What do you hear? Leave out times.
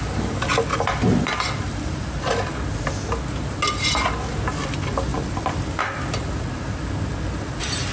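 A spoon stirring and scraping a pot of mutton korma frying in oil, with frequent short scrapes and knocks over a continuous sizzle.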